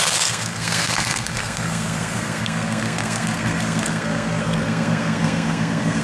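A motor running with a steady, low, even hum that comes in about one and a half seconds in and keeps going. Before it, two brief noisy bursts about a second apart.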